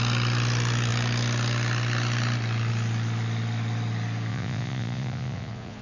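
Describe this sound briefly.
Engine of a wooden river cargo boat running hard as it passes close by: a steady low drone with the rush of its wake over the water.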